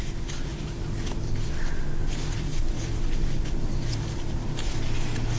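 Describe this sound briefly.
Soft scratching and faint ticks of a 5 mm crochet hook being worked through medium-weight yarn, stitch after stitch, over a low steady hum.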